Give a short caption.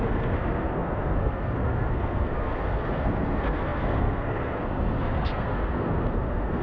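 Whitewater rapids rushing steadily and loudly around an inflatable kayak, with wind buffeting the microphone.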